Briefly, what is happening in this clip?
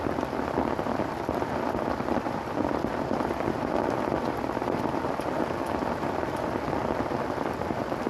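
Heavy tropical rain falling steadily, with a dense patter of drops striking a plastic tarp shelter and the surrounding foliage.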